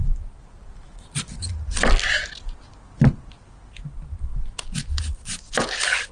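Knife cutting a whole onion on a wooden cutting board: three sharp knocks of the blade through the onion onto the board, with small clicks and rustling of handling between.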